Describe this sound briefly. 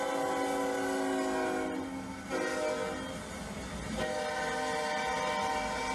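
Several-note diesel locomotive horn sounded by an HO scale EMD GP30 model train, with a low rumble underneath.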